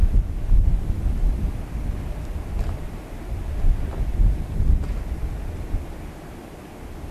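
Wind buffeting the camera microphone, an uneven low rumble that swells in gusts about half a second in and again around the middle.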